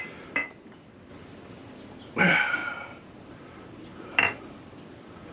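Beer poured from a glass bottle into glass mugs: light clinks of the bottle against the rims, a louder gurgle from the bottle about two and a half seconds in, and a sharper ringing clink about four and a half seconds in.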